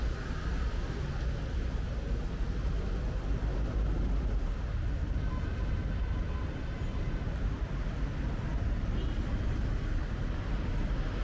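Road traffic noise: a steady low rumble of motor vehicles.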